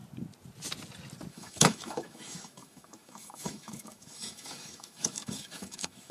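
Light scattered clicks and scuffs from a dog moving about on a carpeted deck and handling a stick, with one sharp knock about one and a half seconds in.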